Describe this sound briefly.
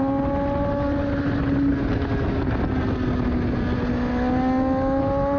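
Kawasaki ZX-10R's inline-four engine at speed on track.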